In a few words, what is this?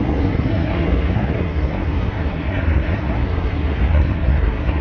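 airport rumble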